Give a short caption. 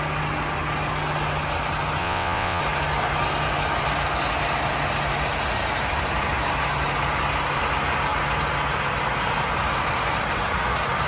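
Semi truck's diesel engine idling steadily: a continuous low rumble with a broad noise over it.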